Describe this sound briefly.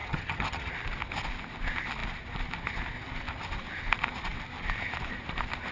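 A runner's irregular footfall thuds and knocks, heard through a chest-mounted GoPro, over a steady rush of wind on the microphone.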